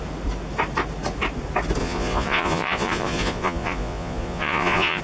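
Kitchen knife chopping garlic cloves on a plastic chopping board: a run of irregular sharp taps, with a couple of quicker bursts of chopping.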